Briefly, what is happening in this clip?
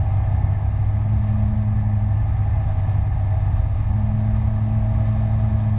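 Peugeot Citycom 300i scooter's single-cylinder engine running steadily at cruising speed, a constant drone.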